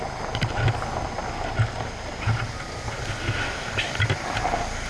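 Handling noise from a body-worn action camera: irregular soft thumps and knocks, roughly one or two a second, with rubbing and a few clicks as it is jostled and moved about.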